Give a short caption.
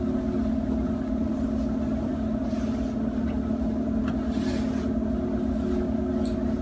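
A steady low mechanical hum with a constant pitch, with a few faint rustles of cotton cloth being smoothed and folded.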